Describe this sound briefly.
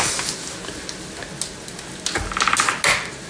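Scattered light clicks and knocks at irregular intervals.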